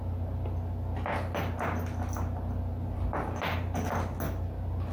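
Steel bolts clinking and tapping as they are picked out of a plastic hardware bag and set down on a hard floor: a string of short metallic clicks in two bunches, over a steady low hum.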